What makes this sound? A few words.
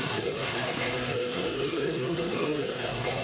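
variometer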